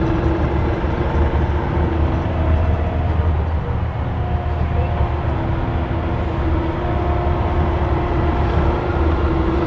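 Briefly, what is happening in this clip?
Excavator's diesel engine running under load, with hydraulic whine that comes and goes and shifts in pitch as the controls are worked.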